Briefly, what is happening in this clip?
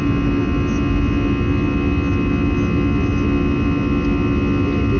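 Airbus A320's jet engines during the climb after takeoff, heard inside the cabin: a steady low rumble with a steady hum and several high whining tones over it.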